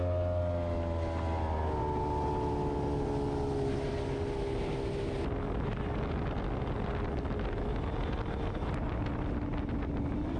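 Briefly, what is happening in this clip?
Mariner 200 outboard motor driving a bass boat at speed.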